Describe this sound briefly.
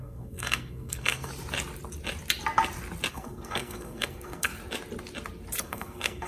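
A person chewing a mouthful of crunchy lotus-stem salad.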